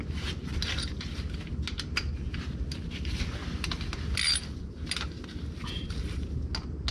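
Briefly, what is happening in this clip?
Socket ratchet clicking as a terminal nut on a new starter's solenoid is run down.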